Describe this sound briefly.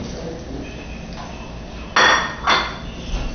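Cookware clinking: a steel pot lid and a fork knocking against pans and a plate in a few sharp, ringing clinks.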